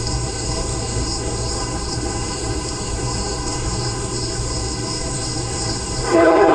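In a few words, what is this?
train horn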